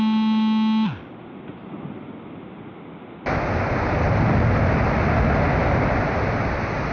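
A single loud horn-like tone about a second and a half long. Then, from about three seconds in, a loud, steady rumble of a glacier's ice arch collapsing into the lake.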